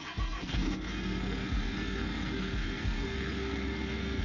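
Ram 5500's Cummins turbo-diesel engine starting from cold, catching about half a second in and then running at a steady, rumbling idle, heard close to the tailpipe.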